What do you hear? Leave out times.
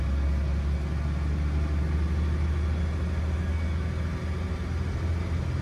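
Dennis Trident double-decker bus's diesel engine heard from a seat inside the bus, revving hard under acceleration.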